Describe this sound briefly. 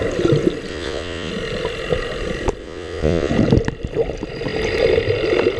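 Muffled underwater sound picked up through a camera housing: a steady hum with water swirling and gurgling, and a few sharp knocks.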